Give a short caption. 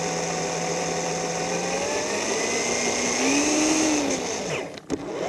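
Remote-control truck's motor and drivetrain whining, heard from on board the truck. The whine rises in pitch as it speeds up, holds steady, and climbs again.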